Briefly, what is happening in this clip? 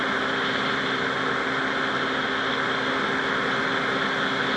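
Rotax 582 two-stroke twin engine and propeller of a Buckeye powered parachute running steadily, a constant drone that holds one pitch.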